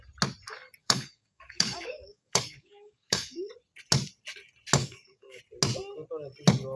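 Steady hand-hammer blows on the timber formwork of a column, about one every three-quarters of a second, each a sharp crack.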